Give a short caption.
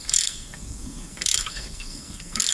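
Ratchet wrench on a long extension turning a thread tap into a freshly drilled hole in a Jeep M210/M220 axle housing.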